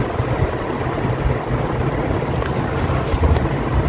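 Steady low background rumble with a hiss and no distinct events.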